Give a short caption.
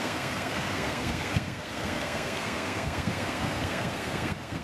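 Steady rush of a small waterfall and stream spilling over a rock ledge, with wind buffeting the microphone.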